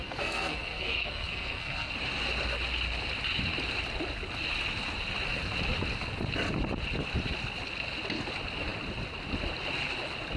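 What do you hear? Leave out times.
Wind on the microphone and water rushing along the hull of a Beneteau Platu keelboat under sail, with a steady high whine and a few scattered knocks.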